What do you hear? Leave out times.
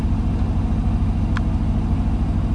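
Aston Martin DB11's engine idling steadily in Park, heard from inside the cabin, with a few faint clicks.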